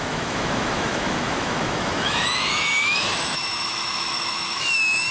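Small electric air pump inflating an inflatable camping pillow: a rushing hiss of air, and from about two seconds in a motor whine that rises in pitch and then holds steady.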